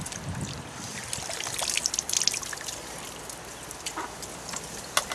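Water trickling and dripping, with scattered small splashes.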